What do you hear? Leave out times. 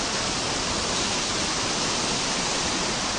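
White water rushing and churning where it pours out of concrete culverts into a canal: a steady, unbroken rush of water.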